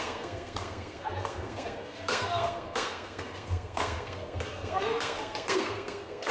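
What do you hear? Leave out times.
Badminton rally echoing in a large sports hall: sharp, irregular racket strikes on the shuttlecock and players' feet thudding on the court. A steady murmur of voices runs underneath.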